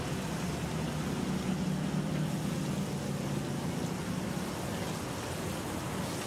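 Steaks frying on a flat-top griddle: a steady sizzling hiss over a low hum that fades about halfway through.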